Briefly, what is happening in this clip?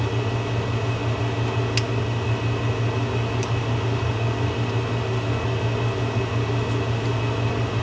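A steady low machine hum.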